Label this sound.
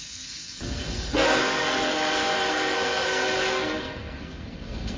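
train horn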